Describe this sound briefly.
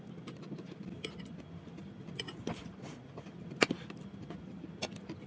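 Metal spoon clinking against a stainless steel bowl while scooping thick eggplant dip: a few sharp, spaced-out clicks over a faint low hum.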